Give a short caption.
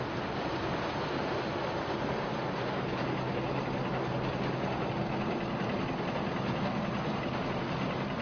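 Zoomlion compact rice combine harvester running steadily as it cuts through standing rice: a loud, even engine and machinery noise.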